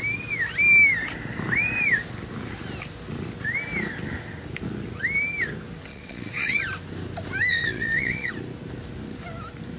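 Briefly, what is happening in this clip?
Newborn Siberian kitten mewing.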